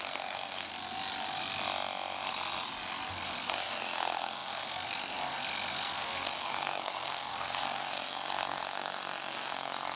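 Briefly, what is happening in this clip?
An Oster electric hand massager, strapped to the back of the hand, buzzing steadily as its vibrating fingers work over a scalp.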